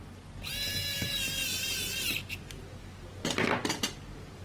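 A small electric screwdriver runs for under two seconds with a high whine and dips in pitch as it stops, driving a screw in the driver board's wire terminal. A few sharp clicks and knocks of handling follow near the end.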